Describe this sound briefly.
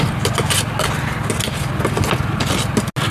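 A wooden spatula stirring, scraping and knocking against a pot on a clay charcoal stove.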